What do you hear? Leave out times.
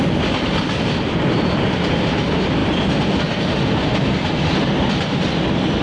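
Freight train cars rolling past, steel wheels rumbling along the rails with occasional sharp clacks over the joints.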